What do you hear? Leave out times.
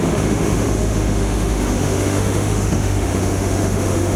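A kid kart's small engine running steadily, its pitch drifting slowly up and down.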